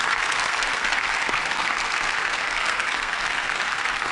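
Audience applauding steadily: a dense patter of many hands clapping at an even level.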